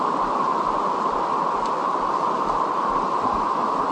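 Steady rush of a fast river running high and swollen after heavy rain.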